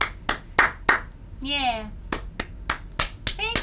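One person clapping hands at about three claps a second, breaking off about a second in for a short vocal exclamation with a falling pitch, then clapping again, with more voice near the end.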